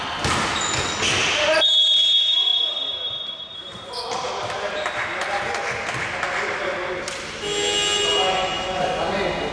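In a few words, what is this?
referee whistle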